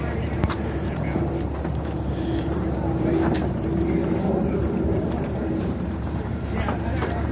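Footsteps walking on a paved path, with indistinct voices of people talking in the background.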